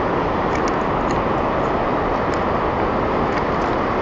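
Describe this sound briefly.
A steady, even rushing noise, with a few faint short clicks scattered through it.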